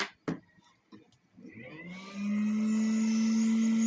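A few sharp clicks, then a handheld heat gun switched on: its fan motor spins up over about a second into a steady hum with a rush of air. It is heating the edge of an iPhone 7 Plus screen to soften the display adhesive.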